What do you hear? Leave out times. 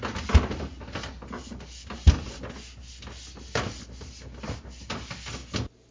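Cloth wiping and rubbing a clear plastic refrigerator drawer in short strokes.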